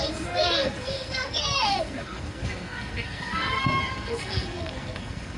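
Children shouting and calling out to each other during a football game, several high voices overlapping in bursts, with one sharp thud about three and a half seconds in.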